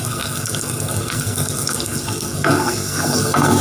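Cashew nuts and raisins frying in hot fat in a nonstick pan: a soft, steady sizzle full of tiny crackles, with a couple of brief louder bursts near the end as they are stirred with a silicone spatula.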